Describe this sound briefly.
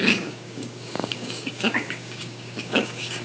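Two small white dogs play-fighting: short, irregular play growls and breaths, with scuffling on a padded mat.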